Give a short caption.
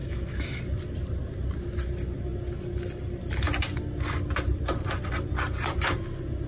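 Lobster tail shells handled on a metal baking pan: light scraping.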